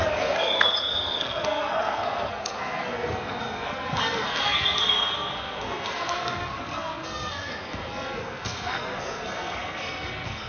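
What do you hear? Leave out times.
Volleyball players' voices calling and talking, echoing in a large sports hall, with a few sharp thuds of the ball being hit or bounced on the court.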